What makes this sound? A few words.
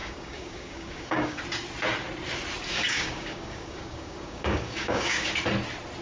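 table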